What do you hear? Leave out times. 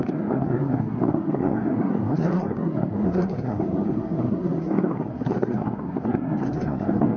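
Distant aerial fireworks display: a continuous rumble of overlapping shell bursts.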